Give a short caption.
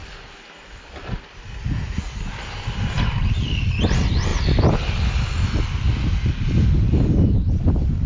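Brushless 3500 kV motor of a Team Associated Apex2 Hoonitruck RC car on 2S, whining up and down in pitch as the car accelerates and slows, with tyre noise on asphalt. Wind rumbles on the microphone.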